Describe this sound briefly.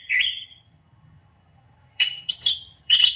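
Orange-headed thrush singing.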